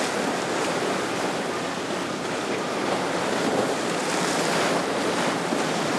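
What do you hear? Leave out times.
Steady rush of wind and choppy sea water, with wind buffeting the microphone.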